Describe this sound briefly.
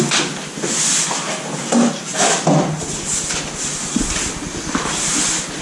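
Large cardboard bicycle box being opened and handled: cardboard flaps rustling and scraping, with several sharp knocks.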